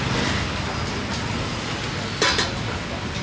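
Steady traffic noise from a busy city street, with a short sharp clatter about two seconds in.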